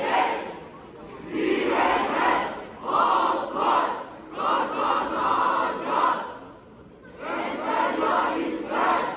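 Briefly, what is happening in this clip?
A crowd of marching protesters chanting slogans in unison.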